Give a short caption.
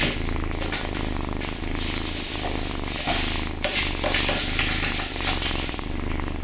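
A long-haired cat purring steadily, with a rhythmic low throb.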